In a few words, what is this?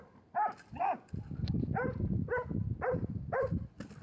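dog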